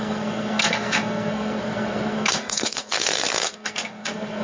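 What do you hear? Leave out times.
Wire-feed welder laying short stitch welds along the seam of a steel cab-corner patch panel, closing it up spot to spot.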